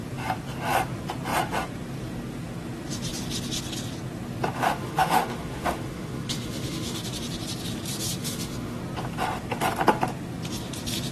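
Paintbrush bristles scrubbing thick paint across paper, heard as three short stretches of faint, high scratchy rubbing. Between the strokes come small clusters of light taps.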